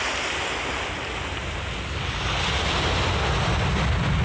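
Surf washing onto a beach, with wind buffeting the microphone; the low wind rumble swells louder in the second half and then cuts off suddenly.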